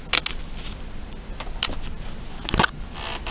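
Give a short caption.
Scattered sharp clicks, taps and rustles at uneven intervals: handling noise from a handheld camera being moved about.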